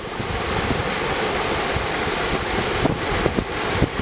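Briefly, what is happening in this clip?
Mountain river rushing over granite slabs in a small whitewater cascade, a loud, steady rush of water.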